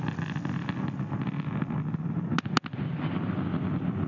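Falcon 9 side booster's single Merlin 1D engine firing its landing burn: a steady low rumbling roar with crackle, and two sharp cracks about two and a half seconds in.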